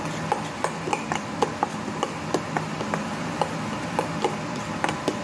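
Spoon clicking and scraping against a stainless steel mixing bowl while stirring a creamy sauce, in quick irregular taps about three a second.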